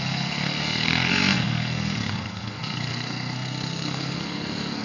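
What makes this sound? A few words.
ATV engine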